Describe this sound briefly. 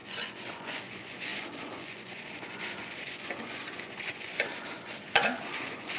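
Alcohol-soaked cloth rubbing back and forth over a stainless steel plate lying on a steel welding table, wiping off polishing-compound residue, with a few light taps.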